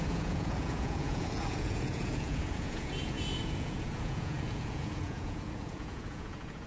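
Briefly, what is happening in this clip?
Street traffic noise.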